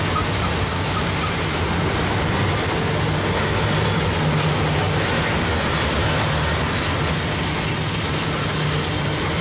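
Double-stack intermodal freight cars rolling past, their steel wheels running on the rails in a steady, unbroken noise.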